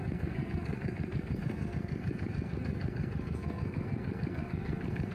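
An engine running steadily at idle, a fast, even low thudding that continues without change.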